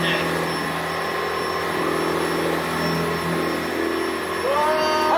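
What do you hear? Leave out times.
Boat engine running at a steady drone.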